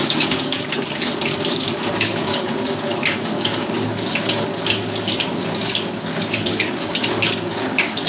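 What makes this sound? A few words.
water tap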